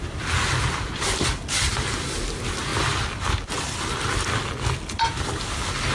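Foam beads being pressed and kneaded into fluffy slime by hand: a fine crackling rustle in uneven spurts, beginning about half a second in, with one sharp tick about five seconds in.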